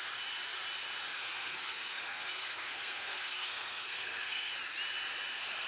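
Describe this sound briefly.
Cordless drill (Kobalt 24 V brushless) spinning a brass wire wheel brush against the cylinder bores of a BMW M54 aluminium engine block: a steady high motor whine over the scrubbing of the wire bristles.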